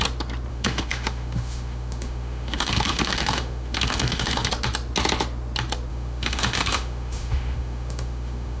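Typing on a computer keyboard in several short bursts with pauses between them, over a steady low hum.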